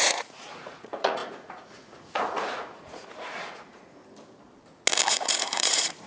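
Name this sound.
welder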